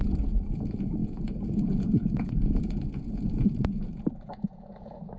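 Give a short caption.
Underwater ambience picked up by an action camera below the surface: muffled water movement and a low rumble, with scattered clicks and bubble noise.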